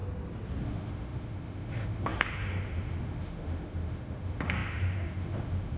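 Sharp clicks of billiard balls during a three-cushion carom shot: a loud click about two seconds in, another about two seconds later, then a few lighter knocks near the end.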